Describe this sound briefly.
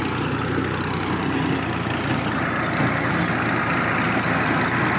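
Ghazi tractor's diesel engine running steadily under load as it drives a rotavator tilling soil. It grows gradually louder over the first two thirds as the tractor comes closer.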